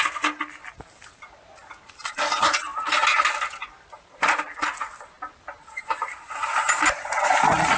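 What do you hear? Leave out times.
Bicycle rolling over a dry dirt and gravel path: crackly crunching of the tyres on grit and dry grass, coming in several spells with short pauses between.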